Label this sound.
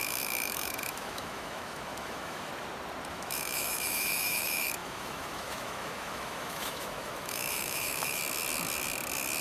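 fishing reel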